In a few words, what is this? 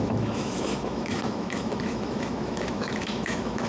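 fork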